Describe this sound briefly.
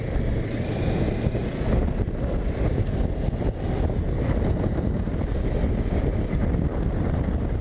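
Wind rushing over the microphone of a Kawasaki Ninja 650 cruising at highway speed, with the steady drone of its parallel-twin engine underneath.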